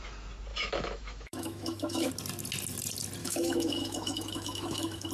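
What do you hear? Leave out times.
A stainless-steel bowl pushed about on a wooden floor by a cat, scraping and rattling in a string of short, irregular strokes.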